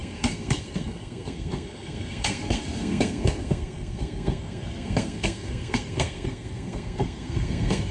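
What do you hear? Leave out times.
Intercity passenger coaches rolling past at close range: a steady rumble of wheels on rail with an irregular run of sharp clacks as the bogies cross rail joints.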